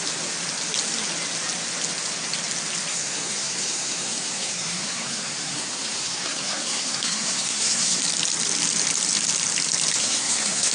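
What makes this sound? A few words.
rain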